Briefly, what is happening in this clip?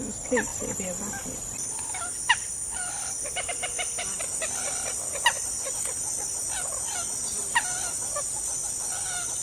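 Outdoor wetland sound of birds calling over a steady high insect drone.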